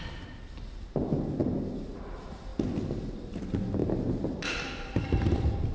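A series of dull, heavy thuds, each trailing off in echo, with a bright metallic ring struck about four and a half seconds in.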